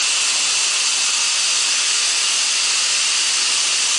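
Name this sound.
laser welding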